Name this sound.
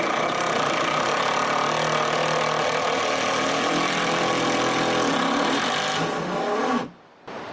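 power drill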